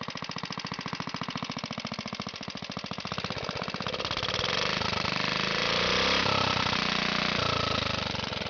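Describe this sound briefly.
Restored vintage Clinton air-cooled single-cylinder small engine running steadily with rapid, even firing pulses.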